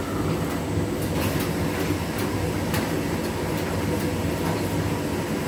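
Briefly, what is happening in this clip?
Hotpoint front-loading washing machine on a 40 °C cotton wash, its drum turning a soaked dog bed through the water.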